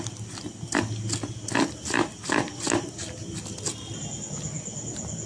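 A spoon stirring and beating thick besan batter in a steel bowl: a run of short strokes, about two or three a second, loudest in the middle and stopping about four seconds in.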